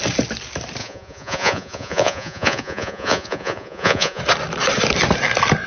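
Plastic shrink wrap crinkling and tearing as it is pulled off a cardboard trading-card box, then the box being opened, with irregular crackles, scrapes and taps of card and cardboard.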